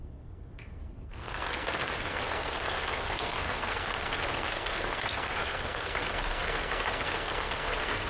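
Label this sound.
rain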